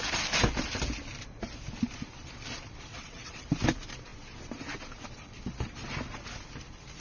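Plastic bag and foam wrapping crinkling and rustling against a cardboard box as a packed part is unwrapped by hand, in irregular handling noises with louder crackles about half a second in and again near four seconds.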